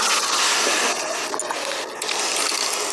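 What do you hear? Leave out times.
A few faint, light clicks of metal suspension parts and fasteners being handled and fitted by hand, over a steady background hiss.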